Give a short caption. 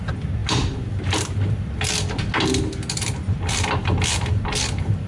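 Hand ratchet clicking in short, irregular bursts as it runs a nut down onto a ball-joint stud of a truck's front spindle, with sharp metal-on-metal clicks.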